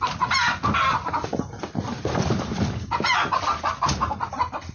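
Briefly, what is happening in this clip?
Native chickens clucking, busy and repeated.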